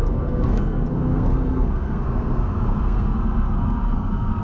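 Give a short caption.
Ambulance siren on an emergency run, heard from inside the cab over engine and road noise.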